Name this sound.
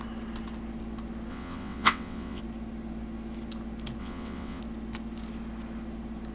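Blu-ray case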